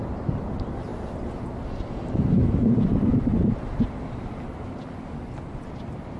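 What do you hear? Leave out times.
Footsteps walking across the glass-panelled deck of the Sundial Bridge.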